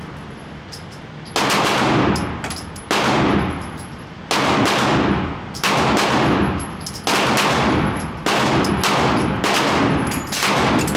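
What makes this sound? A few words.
gunshot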